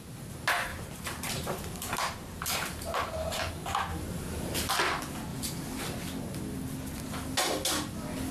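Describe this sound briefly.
Crow pecking and tugging at a plastic slow-feeder puzzle toy on a glass tabletop: sharp, irregular clacks and knocks of beak and claws on hard plastic and glass, about a dozen in all.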